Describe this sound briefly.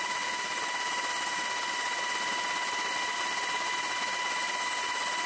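Steady turbine engine whine, several high tones held over a rushing noise, shifting slightly in tone a few times.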